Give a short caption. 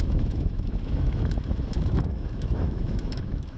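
Mountain bike rolling fast down a dry dirt trail: wind buffeting the microphone over the tyres' rumble on loose dirt, with frequent rattles and clicks from the bike as it rides over rough ground.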